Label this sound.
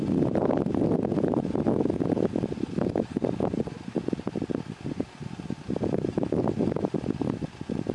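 wind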